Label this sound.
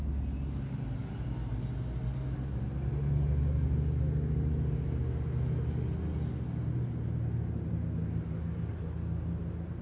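machinery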